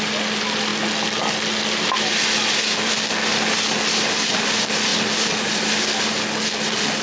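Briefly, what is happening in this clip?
Bulgogi beef and diced onion sizzling in a frying pan over a gas burner: a steady hiss over a steady low hum.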